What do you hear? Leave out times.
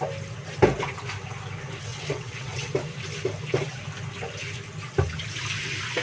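Round wooden chopping board being washed in a stainless steel sink: a series of knocks and scrapes as it is handled.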